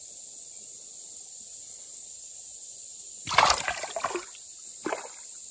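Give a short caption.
Water splashing as a smallmouth bass is released by hand into shallow river water.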